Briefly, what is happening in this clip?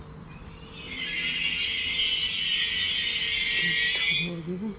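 Train sounds beside a railway line.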